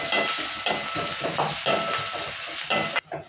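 Sliced onions and green chillies sizzling in hot oil in a steel kadai while a steel spatula stirs them, clicking and scraping against the pan, as they are sautéed until translucent. A faint steady high tone runs underneath, and the sound drops out briefly near the end.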